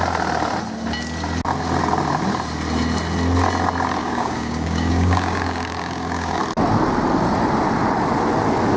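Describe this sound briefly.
Tree-clearing machinery running: a chainsaw and a wood chipper's engine give a steady low drone.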